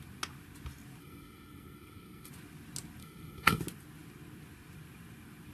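A few small clicks and taps of plastic parts and a hand tool being handled while a hair straightener's handle is put back together. One sharper clack comes about three and a half seconds in, over a steady low hum.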